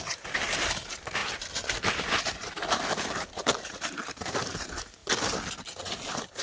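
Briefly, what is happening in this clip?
Snowshoe footsteps crunching through crusty snow, a rapid run of irregular crunches, mixed with jacket fabric rustling close to the microphone.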